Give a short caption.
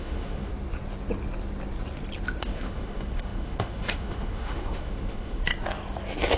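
Close-miked chewing and wet mouth clicks of a person eating rice and fish curry with her hands, over a steady low hum.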